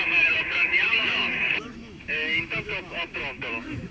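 Several people shouting and calling over one another, their voices overlapping, with a brief lull about two seconds in.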